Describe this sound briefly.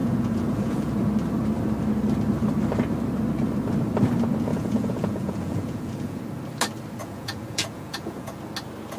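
Low drone of a 2008 Mini Cooper S rolling down a slope, heard from inside the cabin.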